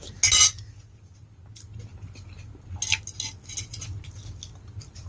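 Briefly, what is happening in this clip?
A metal spoon clinking and scraping against a glass bowl and plate in short clusters of sharp clinks.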